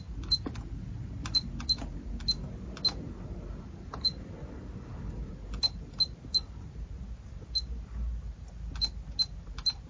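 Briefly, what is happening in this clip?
Keys of a Seiko UC-2200 controller keyboard being pressed one by one at an irregular typing pace, each press giving a short, high key beep.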